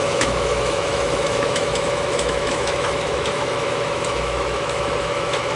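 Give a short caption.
Antec Kühler H2O 920 liquid-cooler pump running with the PC just switched on, a steady washing noise that is normal for this pump.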